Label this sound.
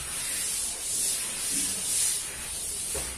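chalkboard eraser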